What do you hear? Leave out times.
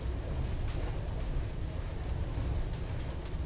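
M62 diesel locomotive's two-stroke V12 engine running steadily under power at about 100 km/h, heard from inside the cab together with the wheels running on the rails.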